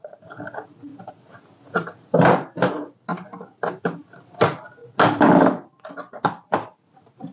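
Plastic bottom cover of a Dell Vostro 3400 laptop being pried off by hand and with a pry tool: a series of sharp clicks and snaps as its retaining clips let go. Louder, longer crackles come about two and five seconds in.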